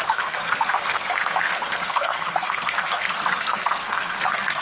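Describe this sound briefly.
Running water trickling steadily, a constant babble of small splashes.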